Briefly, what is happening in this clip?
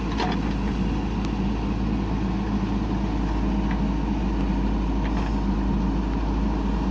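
JCB 3DX backhoe loader's diesel engine running steadily while it digs and loads soil.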